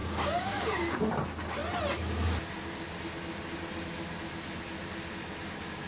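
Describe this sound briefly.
A pickup truck's engine running steadily at idle.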